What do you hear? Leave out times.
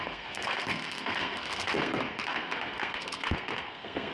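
Firecrackers going off in a rapid, irregular crackle of bangs, with a few louder single bangs among them.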